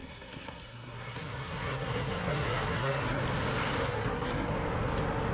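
An engine running steadily at an even pitch, growing louder about one and a half seconds in and then holding.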